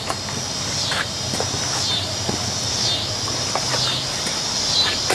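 Putty spreader scraping across a primed plastic bumper in repeated strokes about a second apart, spreading and feathering out glazing putty over cracks and imperfections.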